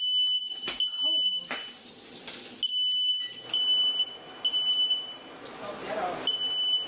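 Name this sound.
smoke alarm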